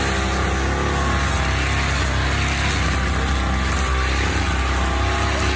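Backpack brush cutter's small petrol engine running steadily at working speed while its spinning head cuts grass.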